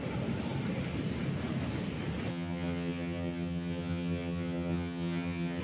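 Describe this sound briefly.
Intermodal freight train's container wagons rolling past close by at speed: a loud, steady rumble of steel wheels on the rails.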